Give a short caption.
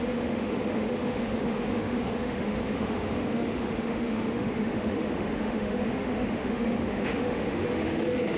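SEPTA Silverliner IV electric multiple-unit train standing at the platform, its onboard equipment giving a steady hum.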